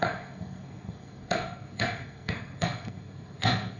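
Metal fork pricking puff pastry lining a glass baking dish: about six sharp taps at irregular spacing as the tines stab through to the dish.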